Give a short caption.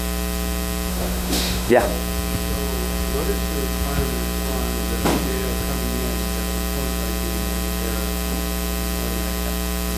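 Steady electrical mains hum on the audio feed, a stack of even, unchanging tones.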